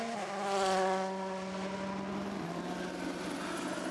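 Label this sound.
rally car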